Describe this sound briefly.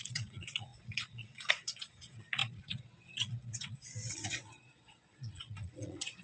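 Scattered light clinks and clicks of a metal ladle and spoons against stainless-steel bowls as food is served, over a low uneven rumble.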